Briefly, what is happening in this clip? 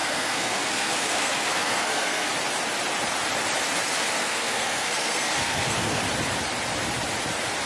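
Heavy rain falling in a strong wind: a steady hiss of downpour.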